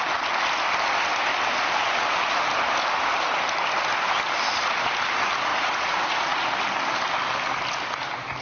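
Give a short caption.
Large lecture-hall audience applauding.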